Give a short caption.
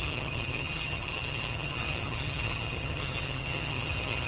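A train of Class 20 diesels hauling an LNER B1 steam locomotive and coaches, moving slowly: a steady low rumble with a constant high-pitched whine over it.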